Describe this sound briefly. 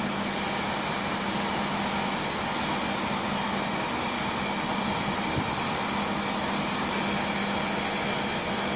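Diesel engines of a pair of FS D.443 locomotives running at a steady speed, a loud continuous low hum with a hissing whine above it.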